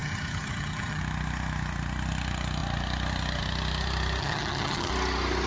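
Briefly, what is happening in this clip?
Small single-cylinder engine of a 7-horsepower custom riding mower running as the mower climbs a dirt trail.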